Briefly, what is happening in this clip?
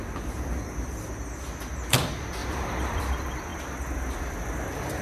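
Street ambience: a low, steady rumble of distant traffic.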